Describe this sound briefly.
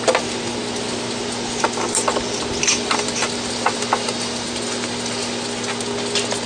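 Scattered light clicks and taps of hand work on a plywood panel being freed from a window opening.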